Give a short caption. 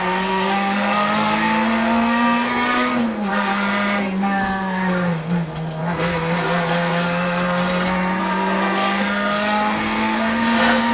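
Renault Clio rally car's engine working hard, heard from inside the cabin at speed. The revs climb steadily.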